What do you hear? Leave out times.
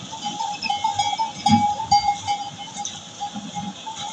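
Bull-driven Persian wheel turning, its metal buckets tipping water into the channel.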